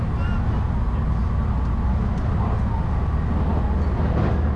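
Running noise of a JR West rapid train at speed, heard inside the carriage: a steady low rumble of wheels on rails. The rumble grows a little heavier near the end as the train runs onto a steel truss bridge.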